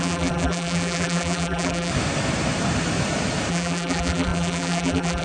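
Steady room noise, an even hum and hiss like air conditioning or ventilation, with no distinct events.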